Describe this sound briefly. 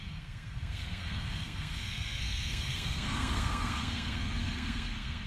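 Wind rushing over an action camera's microphone during a tandem paragliding flight as the wing banks.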